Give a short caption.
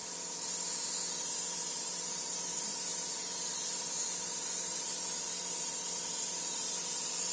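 Airbrush hissing steadily as it sprays paint, with a faint steady hum underneath.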